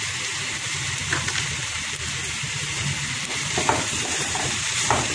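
Button mushrooms sizzling in oil and masala in a stainless steel kadai while being stirred with a spatula: a steady frying hiss, with a few brief scrapes of the spatula against the pan.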